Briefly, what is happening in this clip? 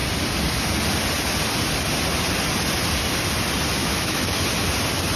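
Steady, unbroken rush of a waterfall, a dense even wash of falling water with no changes.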